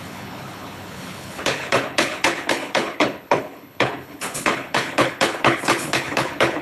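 A quick run of hammer blows on a wooden block laid on a round wooden shelf, knocking the shelf down into its seat inside a slatted wooden frame. The strikes start nearly one and a half seconds in, come about three a second, and pause briefly about halfway through.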